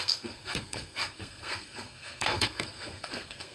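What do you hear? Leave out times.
Handling noise from a phone held in the hand.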